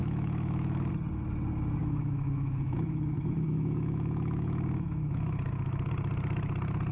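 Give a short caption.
Harley-Davidson motorcycle's V-twin engine running under way on a dirt road, its pitch rising and falling a little as the throttle changes, with road and wind noise.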